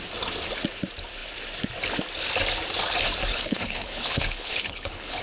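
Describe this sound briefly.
Class II whitewater rapids rushing around a kayak, heard close to the water, with many sharp splashes of water hitting the boat and the camera.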